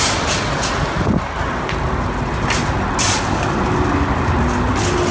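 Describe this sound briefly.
Wire shopping cart rolling and rattling over pavement.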